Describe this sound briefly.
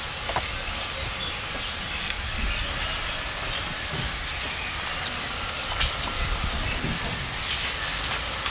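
Outdoor background noise: a steady high hiss over a low rumble, with a few faint clicks.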